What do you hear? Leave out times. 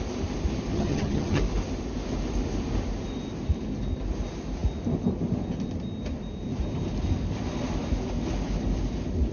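Tornado-force storm wind buffeting a sailboat, heard from inside the cabin as a dense, steady low rumble.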